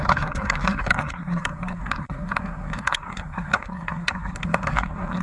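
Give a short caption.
Mountain bike riding fast over a dirt forest trail, heard from a bike-mounted camera: a steady rumble and rattle with constant small knocks and clatter as the wheels hit bumps and roots.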